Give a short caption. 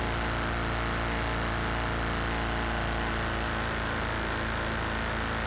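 Predator 212cc single-cylinder four-stroke engine running steadily and loud, driving the canoe's through-hull shaft to a trolling-motor propeller.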